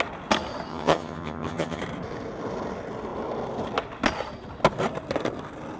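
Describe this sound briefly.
Skateboard wheels rolling on concrete, with repeated sharp clacks and knocks of the board popping, landing and hitting the ground.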